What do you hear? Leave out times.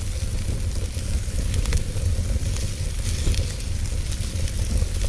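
Wood fire burning in a fireplace: a steady low rumble of flames with scattered small crackles and pops.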